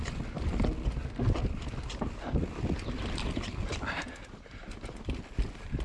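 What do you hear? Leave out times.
Mountain bike descending a dirt forest trail at speed: wind buffeting the microphone over tyre roar on dirt and a constant clatter of knocks and rattles from the bike over roots and bumps.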